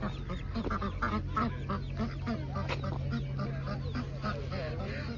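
Poultry calling, a steady run of short, repeated calls about three a second, with people talking in the background.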